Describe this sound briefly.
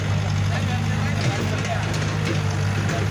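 Diesel engine of a Sonalika tractor running at a steady speed as it pulls a trailer, a constant low hum with no revving.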